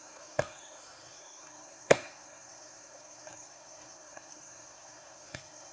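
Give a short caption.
Steady high-pitched insect chorus, broken by a handful of sharp knocks.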